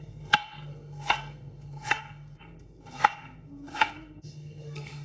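Kitchen knife chopping vegetables on a cutting board: six slow, even cuts, each landing as a sharp knock about every three-quarters of a second.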